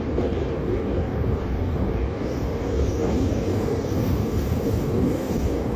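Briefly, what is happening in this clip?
An 81-717.5/714.5 "Nomernoy" metro train running through a tunnel, heard from inside a passenger car: a loud, steady rumble of wheels and running gear.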